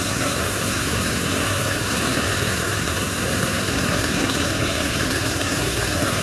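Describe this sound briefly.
Homemade bandsaw mill running steadily: its small gas engine drives the band blade while the saw head travels along the log, sawing a board.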